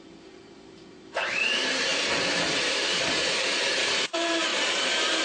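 Hand-held electric kitchen mixer switched on about a second in, whirring steadily as it beats a mixture in a bowl. It breaks off for an instant about three and a half seconds in, then fades away near the end.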